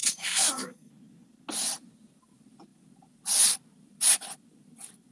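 Several short, scattered rustling and hissing noises, the kind made by handling paper or breathing close to a headset microphone, over a faint steady low hum on a video-call line.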